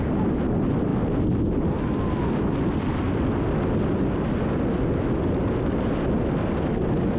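Freefall wind blasting over a hand-held camera's microphone during a tandem skydive: a steady, loud, deep rush.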